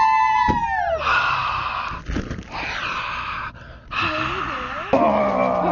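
Excited whooping and screaming voices: a long high 'woo' held for about a second and a half before falling off, then a rough, harsh scream for about two seconds, a brief lull near three and a half seconds in, then more yelling.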